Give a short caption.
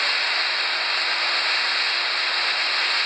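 Pet food extrusion and processing line machinery running: a loud, steady, even hiss of motors and fans with a faint low hum underneath.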